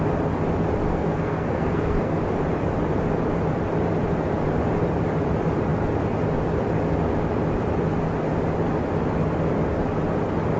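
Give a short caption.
Steady, unchanging low rumbling noise with a faint hum running through it, a constant background drone with no words heard above it.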